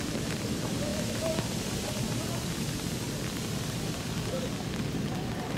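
Steady hiss of rain falling on water and pavement, with faint distant voices now and then.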